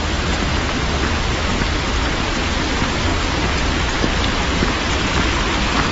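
Steady cold rain falling, an even hiss with no separate drops or steps standing out.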